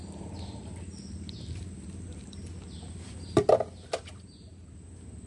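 Short high chirps falling in pitch, repeating about twice a second, over a steady low hum. A few sharp clicks a little past halfway come from hands working the fishing hook and line.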